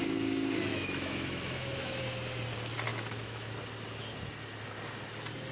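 Small boat's outboard motor running steadily at low speed, a constant engine hum heard from aboard, with wind and water noise.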